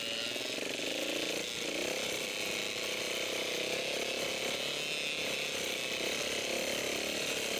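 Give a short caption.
Trials motorcycle engine running on a muddy trail.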